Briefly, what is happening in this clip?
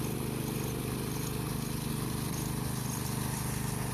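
Small petrol engine of a concrete power trowel running steadily at a constant speed.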